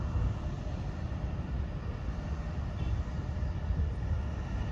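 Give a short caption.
Embraer 170 regional jet's CF34 turbofan engines heard from a distance while it taxis: a steady engine whine over a low rumble.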